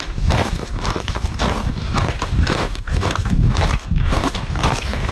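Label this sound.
footsteps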